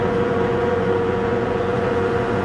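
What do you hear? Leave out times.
A small boat's motor running steadily under way, a constant loud drone with a steady hum.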